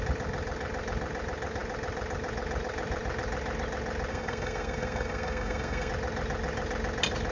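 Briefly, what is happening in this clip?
John Deere compact tractor's diesel engine running at high revs.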